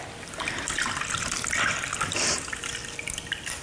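A cloth being dipped and squeezed by hand in a plastic tub of water: faint, irregular splashing and trickling.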